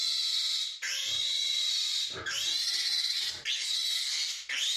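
A piglet screaming while it is held for an intramuscular iron injection in the thigh. It gives about five long, shrill squeals, each about a second long, with a brief gasp between them.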